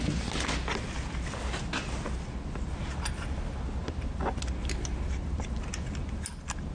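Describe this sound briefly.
Scattered light metallic clicks and knocks of small parts being handled and pushed into a sidevalve engine block.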